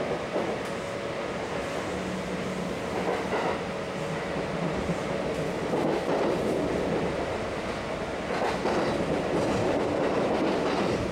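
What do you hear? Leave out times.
Running sound of a Kintetsu 1230 series electric train (Hitachi GTO-VVVF drive), heard from inside the passenger car: steady rolling noise with a steady whine.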